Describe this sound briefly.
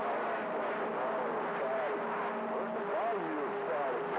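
CB radio receiver on channel 28 putting out a loud wash of static with garbled, indistinct voices and a steady whistle tone over them.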